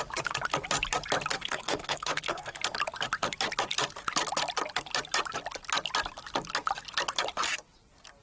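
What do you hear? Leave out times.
A metal utensil beating raw duck eggs in a stainless steel bowl: rapid, even strokes of sloshing egg and clicking on the bowl.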